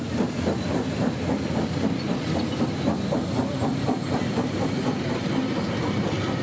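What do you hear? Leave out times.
Steam locomotive 1271, a Ja-class 4-8-2, leaving a station.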